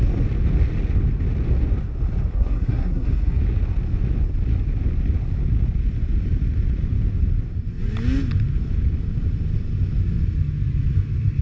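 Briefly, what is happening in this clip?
Race snowmobile running at speed across lake ice, its engine mixed with heavy wind rushing over the microphone.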